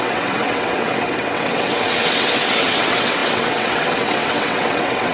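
Chickpea-flour fafda strips deep-frying in hot oil, a steady sizzle that swells briefly about one and a half seconds in as a second strip goes into the oil.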